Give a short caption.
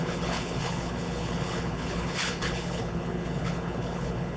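A rolled paper poster being handled and unrolled.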